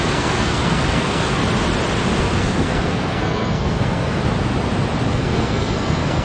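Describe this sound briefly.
Rushing water of a waterfall-fed stream running high: a loud, steady, unbroken rush.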